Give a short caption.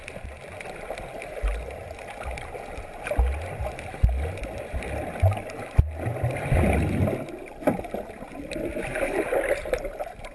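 Muffled water noise picked up by a submerged camera: gurgling and sloshing throughout.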